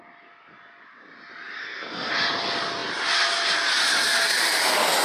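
Eurofighter Typhoon on landing approach with gear down, the jet noise of its twin EJ200 turbofans growing steadily louder as it comes closer, rising to a loud rush about two seconds in, with a thin steady whine running through it.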